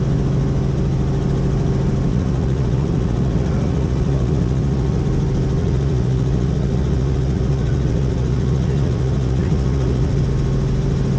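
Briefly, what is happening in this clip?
Helicopter's engine and rotor running in a steady drone, with a constant low hum that does not change.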